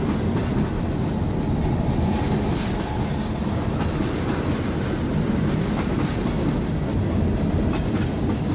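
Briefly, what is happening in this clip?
Manifest freight train's tank cars rolling past close by at speed: a steady, loud run of steel wheels on rail with frequent clicks as the wheels cross rail joints.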